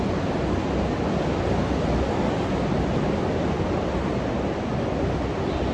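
Ocean surf breaking on a beach: a steady, even rush of waves with no single crash standing out.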